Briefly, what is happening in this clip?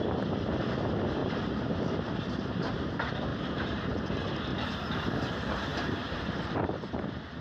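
Jaffer Express passenger train running on the rails, heard from the side of a coach: a steady rumble of wheels on track mixed with rushing air, slowly getting quieter as the train slows on its approach to the station.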